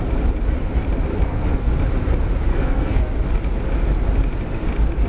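Vintage R-1/9 subway train running at speed, heard from aboard: a steady, loud rumble of wheels on rails and car noise.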